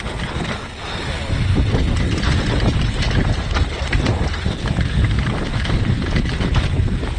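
Downhill mountain bike running fast down a dirt forest trail: wind buffeting the action camera's microphone as a low rumble, over frequent rattles and knocks from the tyres and bike crossing roots and rocks.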